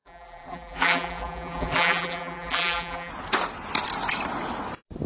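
Sharp wooden knocks as boards are handled on pavement: four loud knocks less than a second apart, then a few lighter ones.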